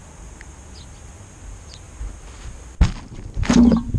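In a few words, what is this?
camera handling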